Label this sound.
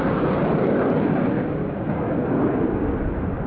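jet aircraft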